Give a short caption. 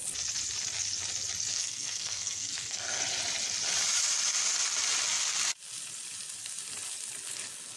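Butter sizzling as it melts in a stainless steel pan, stirred with a silicone spatula.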